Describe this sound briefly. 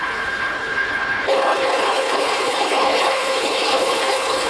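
Norfolk Southern SD70ACe diesel locomotive sounding its multi-chime air horn in a run of long blasts as it approaches.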